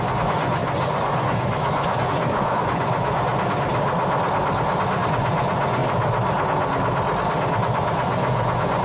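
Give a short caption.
Detroit Diesel 6-71 two-stroke inline-six diesel in a 1968 GMC water truck, running steadily.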